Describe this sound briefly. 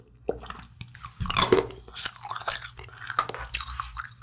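Close-miked bites and chewing of a chewy stick candy.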